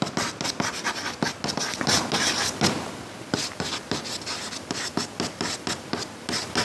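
Chalk writing on a blackboard: a run of faint, irregular taps and short scrapes as words are chalked up.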